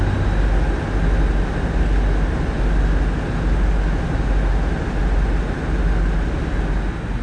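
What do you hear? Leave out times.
Tugboat's diesel engines running steadily with a deep, low drone.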